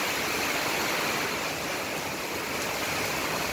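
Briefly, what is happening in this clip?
Heavy cyclone downpour falling steadily on corrugated-tin roofs and the street, with runoff pouring off the roof edges.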